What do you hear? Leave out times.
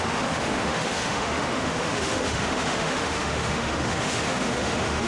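A moving motorboat: water rushing past the hull and wind buffeting the microphone, with the engine running as a low steady drone underneath.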